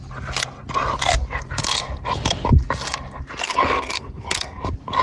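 A pit bull biting and chewing a wooden stick, the wood cracking and splintering in irregular crunches, with one heavier thud about halfway through.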